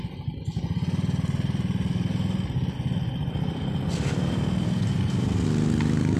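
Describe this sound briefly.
Motorcycle engine idling with an even hum.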